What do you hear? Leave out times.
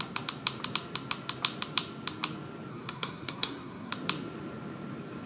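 Clicks from the small tactile push buttons on an Acrel ADW300 energy meter's keypad, pressed over and over to step the PT ratio value.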